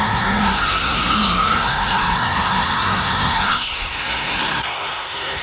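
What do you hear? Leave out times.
Electric angle grinder grinding off the adhesive and sealer in a car's inner wheel well and along the wheel-arch panel edge. Its steady whine sags in pitch when it is pressed into the work and recovers.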